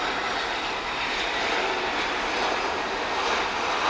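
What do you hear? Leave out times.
Airbus A320-family airliner's jet engines on final approach, passing close by just before touchdown.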